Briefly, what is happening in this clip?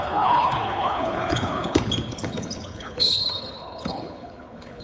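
Indoor basketball game: a ball bouncing on a hardwood court with scattered sharp impacts, and spectators' and players' voices echoing in a large gym.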